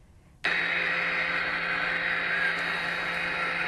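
Radio static from the Apollo 11 moon-landing transmission recording, played through a phone speaker: a steady hiss with a low hum that starts abruptly just under a second in.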